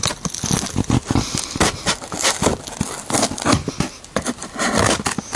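Scissors cutting packing tape and cardboard on a shipping box, with irregular crackling, tearing and snapping and a sharper snap about one and a half seconds in.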